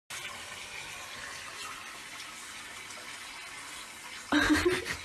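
Water running steadily from a bathroom sink tap, a continuous even hiss. A brief louder sound breaks in about three-quarters of the way through.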